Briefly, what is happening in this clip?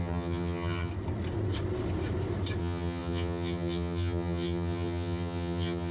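Rice being stir-fried in a wok: a metal spatula scrapes and taps against the pan in quick irregular strokes over a steady sizzle, with a steady low hum underneath.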